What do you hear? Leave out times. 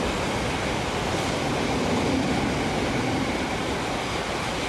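A fast train passing through the station without stopping.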